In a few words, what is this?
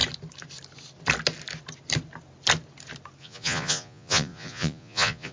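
slime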